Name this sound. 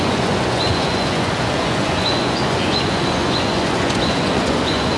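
outdoor ambience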